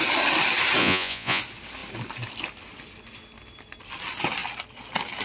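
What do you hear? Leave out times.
Plastic-wrapped saree packets and a clear plastic zip bag crinkling as they are handled and moved, with a few soft knocks.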